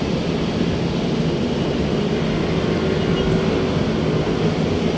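Steady low mechanical hum, an engine or motor running at constant speed in the background.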